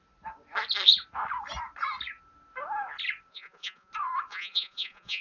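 Blue budgerigar warbling: a quick, uneven run of short chirps, squeaks and gliding notes with brief pauses.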